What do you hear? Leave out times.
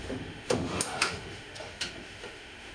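Steady electrical buzz from a fluorescent work light, broken by intermittent metal clanks and knocks as hand tools work on the roll-up door's spring bar and cables overhead. The knocks come in clusters.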